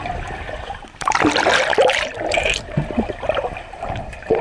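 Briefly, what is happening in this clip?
Water gurgling and sloshing close around the camera, broken by many sharp knocks.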